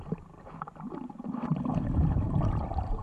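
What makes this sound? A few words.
underwater noise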